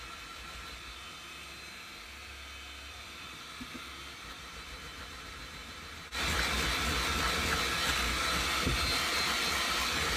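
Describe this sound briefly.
Electric hand mixer running steadily.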